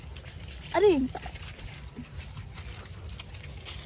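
A short laugh with a falling pitch about a second in. Under it, faint steps of a small horse walking through grass while carrying several riders bareback.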